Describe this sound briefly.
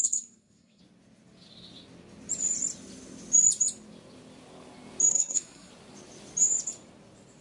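Male blue-crowned hanging parrot (serindit) calling.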